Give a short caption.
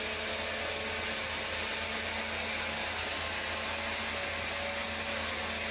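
Band sawmill machinery running with a steady whirring hiss.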